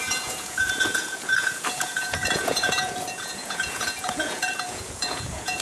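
A herd of goats browsing through brush, with many short, clear high tones that keep recurring at the same few pitches.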